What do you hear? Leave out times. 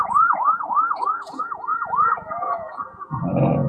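Police car siren in yelp mode.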